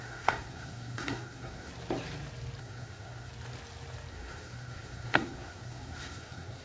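Food sizzling faintly in a pan as it is stirred, with a few sharp clinks of a utensil against the pan.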